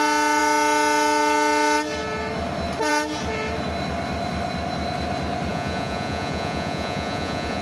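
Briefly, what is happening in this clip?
A consist of WDG4D diesel-electric locomotives rumbling past at low speed.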